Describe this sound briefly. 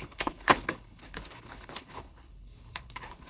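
Handling of a clear plastic bag and small plastic slime tubs: bouts of rapid crinkling and clicking.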